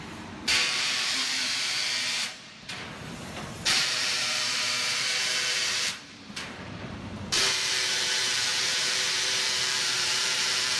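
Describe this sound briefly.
CNC plasma torch arc firing over a steel sheet in a series of about seven bursts.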